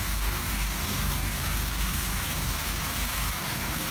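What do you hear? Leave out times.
Fountain jets splashing steadily into the water of the basin.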